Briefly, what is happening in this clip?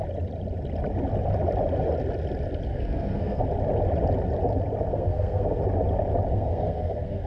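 Steady, muffled underwater rush and gurgle of air bubbling out of surface-supplied diving helmets, heard through a waterproof camera housing, with a few faint clicks.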